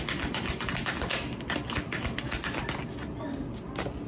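A deck of tarot cards being shuffled by hand, a fast run of dense clicking card flicks that thins out and stops about three seconds in.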